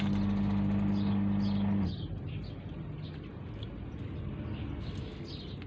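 Washing machine motor humming steadily at one pitch, then cutting out abruptly less than halfway through, as in an agitation cycle that runs and pauses. Faint small taps follow.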